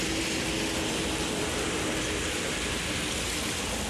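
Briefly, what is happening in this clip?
Steady low drone of a Sea Ray Sundancer's Mercruiser 7.4 inboard engine at slow cruising speed, under an even rush of water and wind.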